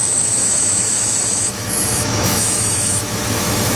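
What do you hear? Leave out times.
CNC lathe running and turning a metal workpiece: a steady machine noise with a high, even whine from the spindle drive and the cut.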